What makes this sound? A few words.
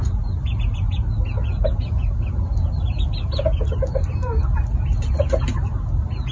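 rooster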